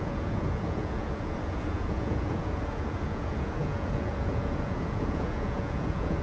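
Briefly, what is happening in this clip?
Steady mechanical din of cement plant machinery.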